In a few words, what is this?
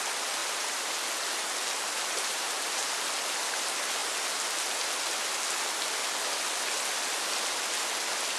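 rain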